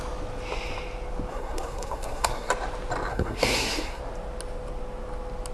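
Light metallic clicks and ticks of a steel roller chain and a small awl being handled while the chain end is lined up with the holes in the taper cutter's fitting. There are two short soft hisses and a faint steady hum underneath.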